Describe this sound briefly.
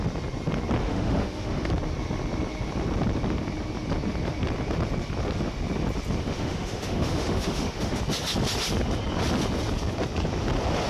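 Indian passenger train running at speed, heard from the open window of a carriage: wheels rumbling and clattering on the rails, with wind buffeting the microphone.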